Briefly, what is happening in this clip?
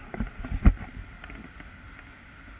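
Wind rushing over the microphone of a camera carried on a tandem paraglider.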